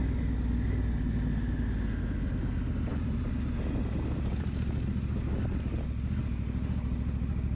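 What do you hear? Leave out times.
Honda Africa Twin's 998 cc parallel-twin engine pulling away along a dirt track: the revs climb, drop back as the DCT automatic gearbox shifts up by itself, climb again.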